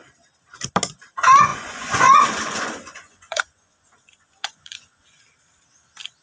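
A chicken calls loudly twice around one and a half seconds in. A few sharp clicks and knocks come from plastic pipe and metal antenna parts being handled and fitted together.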